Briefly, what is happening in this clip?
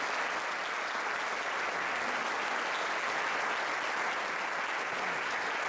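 Audience applauding, a steady, even clapping.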